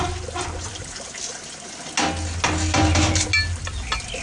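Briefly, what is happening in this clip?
Handling noise as a roast chicken comes off a rotisserie spit: a few sharp clinks of the metal spit and tongs against the dish, over a steady low hum.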